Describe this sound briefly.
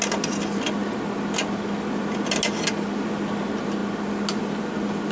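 Light, irregular clicks and taps of small parts being handled as wire is pulled out through a hurricane lantern for fitting a solar LED light, over a steady low hum.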